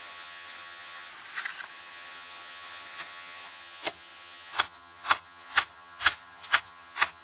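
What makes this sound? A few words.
saw and hatchet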